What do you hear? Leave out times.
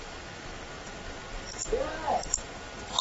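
Computer mouse clicks.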